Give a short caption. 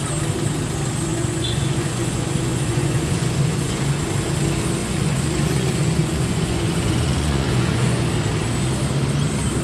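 A moving vehicle's engine and tyre noise, a steady low hum with an even road rush that holds without break.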